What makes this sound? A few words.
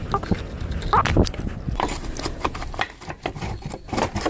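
motorcycle chain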